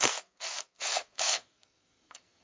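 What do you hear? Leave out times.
Black+Decker cordless impact driver loosening cylinder-head bolts in short trigger pulls.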